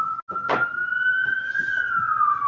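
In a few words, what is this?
siren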